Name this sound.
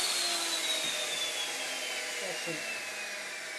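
router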